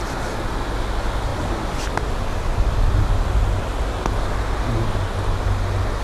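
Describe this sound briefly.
Steady rush of wind buffeting the microphone over beach surf, with scattered sharp clicks and crunches as a knife cuts through a jack crevalle's skin and bones.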